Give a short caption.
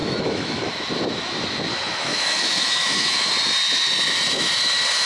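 Boeing 757 turbofan engines running at low power as the airliner taxis close by.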